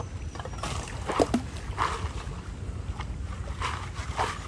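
Water splashing and sloshing around people wading waist-deep in a river as they feel for clams, with several short splashes over a steady low rumble.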